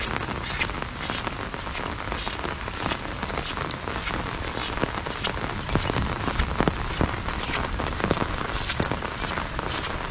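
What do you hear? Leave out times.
Heavy rain falling steadily, with many sharp drop hits close by.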